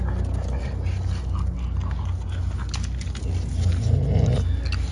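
French bulldog puppies playing together, with small mouth and paw noises and a louder burst about four seconds in, over a steady low hum.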